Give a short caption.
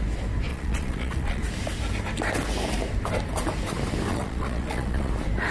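Samoyed puppy moving about and playing with its toys: scattered light clicks and taps.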